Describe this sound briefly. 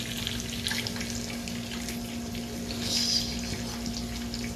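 Bacon and eggs frying in a pan, a steady sizzle full of small crackles over a low steady hum.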